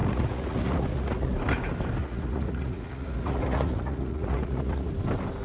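Motorcycle riding along, its engine running under heavy wind noise on the microphone.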